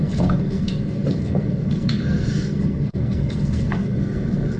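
Eating sounds: wet chewing and scattered light clicks and rustles as food is picked by hand from a shared platter.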